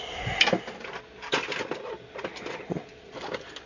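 Small plastic LEGO pieces clicking and rattling against each other and the plastic sorting tray as a hand handles them, in scattered light clicks.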